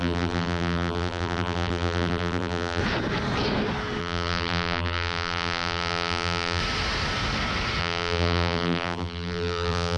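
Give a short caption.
Sport motorcycle engine running steadily at highway speed under a loud wind roar.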